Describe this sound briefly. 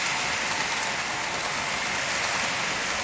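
HO scale model freight cars rolling past on track: a steady, high-pitched rolling rattle of small wheels on rail.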